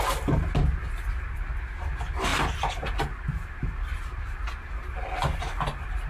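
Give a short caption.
Gloved hands opening and handling a sealed trading-card box: irregular rustles of cardboard and wrapper with scattered taps and clicks.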